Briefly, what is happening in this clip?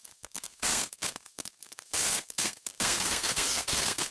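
Corded electric drill boring holes through the steel top of a propane cylinder around its valve. It runs in many short stop-start bursts, with a couple of longer runs.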